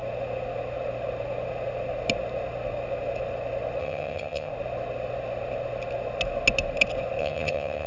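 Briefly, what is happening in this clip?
A steady hum runs underneath, broken by bursts of clicking and rattling.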